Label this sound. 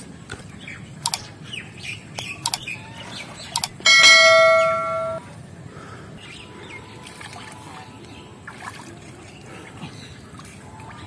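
water splashing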